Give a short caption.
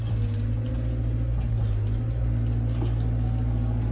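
Cat 320 excavator's diesel engine and hydraulics working under load, heard from inside the cab: a steady, loud engine drone with higher tones that shift as the boom and bucket push over a tree, with a few faint knocks.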